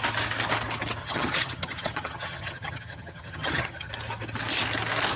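A woven sack being lifted and handled: rustling with many small clicks and scrapes, and a denser rush of rustling near the end.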